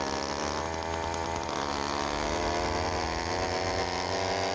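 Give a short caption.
80cc two-stroke engine of a motorized bicycle running while riding, its pitch climbing as it gathers speed and dropping several times as the throttle is eased off.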